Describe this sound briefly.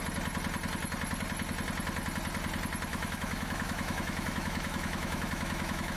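Small single-cylinder water-cooled diesel engine running steadily while driving a generator head, a continuous fast, even firing beat.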